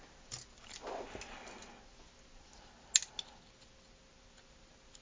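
Small metallic clicks and clinks of a brass 30-06 cartridge being handled at a single-stage reloading press and measured with calipers, with a short scrape about a second in and a sharp click about three seconds in.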